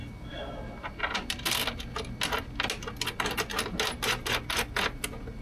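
Small metal hardware clicking and clinking in the fingers: a washer and crimped ring terminals being fitted onto a battery's terminal bolt. A rapid, irregular run of light clicks starts about half a second in and stops shortly before the end.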